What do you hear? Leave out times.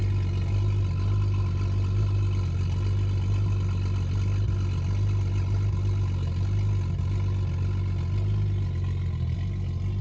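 BMW 535i's N55 turbocharged inline-six cold-started with its electric exhaust cutouts open, breathing through a high-flow catted downpipe. After a few faint clicks.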